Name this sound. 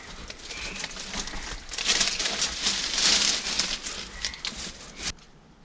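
brambles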